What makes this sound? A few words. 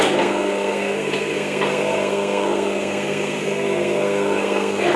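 sewing machine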